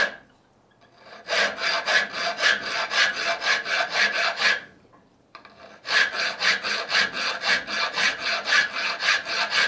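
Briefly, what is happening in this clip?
Hand file rasping across the 5160 steel of a forged tomahawk head, doing decorative file work. It comes in runs of quick back-and-forth strokes broken by short pauses.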